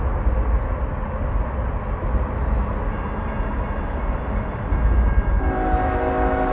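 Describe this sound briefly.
Horn of an approaching BNSF diesel freight locomotive, a chord of several steady tones, sounded in a series of blasts; the last three go long, short, long. A steady low rumble of the oncoming train runs underneath.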